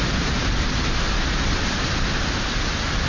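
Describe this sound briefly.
Steady heavy rain hissing.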